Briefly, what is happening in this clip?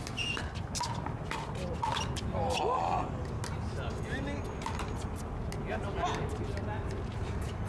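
Pickleball paddles striking a hard plastic pickleball during a rally.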